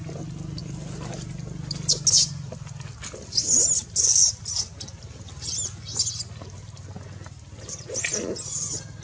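Newborn macaque infant crying in distress: a string of short, high-pitched squeals, several in quick succession with short gaps between.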